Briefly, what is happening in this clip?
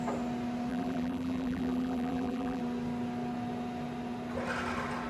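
WMW Union BFT 90 horizontal boring and milling machine running with a steady hum.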